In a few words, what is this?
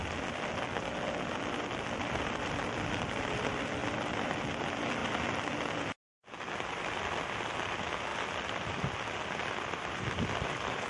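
rain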